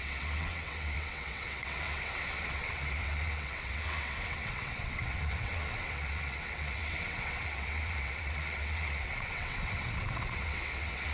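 Sportfishing boat running under way: a steady low engine drone under the rushing hiss of wind and churning wake water.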